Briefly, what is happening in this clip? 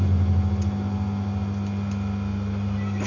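Fabric and lace being handled by hand, with light rustling and a few soft clicks, over a steady low electrical hum.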